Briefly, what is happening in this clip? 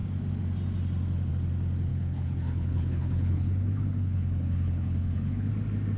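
Bugatti Chiron Sport's 8.0-litre quad-turbo W16 engine running at low speed.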